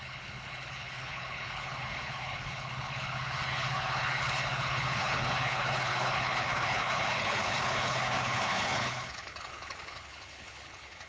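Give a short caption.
Diesel locomotives with trains passing at speed in three clips cut together.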